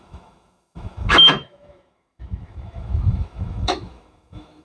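Hansshow power frunk on a Tesla Model Y worked from the phone app: its warning beeper gives one short high beep about a second in, then the front trunk lid is lowered by its electric struts and latches with a sharp click about four seconds in.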